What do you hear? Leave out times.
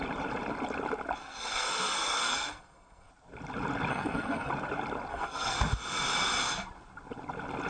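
Scuba diver breathing through a regulator underwater.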